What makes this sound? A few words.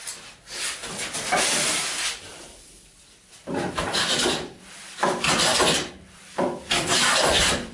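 hand saw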